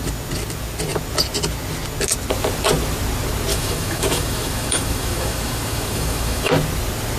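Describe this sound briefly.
Small metal engine parts clicking and tapping against each other as a model rotary engine's housing plates are fitted over its eccentric shaft by hand: a few scattered light clicks.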